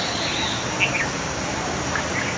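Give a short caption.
Many birds chirping and calling at once in short, repeated notes over a steady background hiss. A few sharp clicks stand out.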